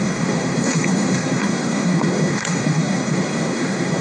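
A few light clicks from a fishing reel and rod being handled, the sharpest one about two and a half seconds in.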